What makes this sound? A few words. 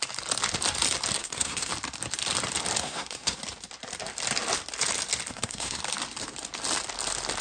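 plastic bag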